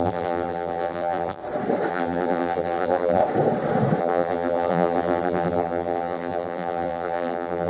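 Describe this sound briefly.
Steady rush and splash of water in a narrow rock gully, a continuous noise without breaks.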